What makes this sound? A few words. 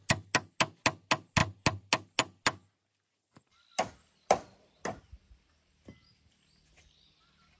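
hatchet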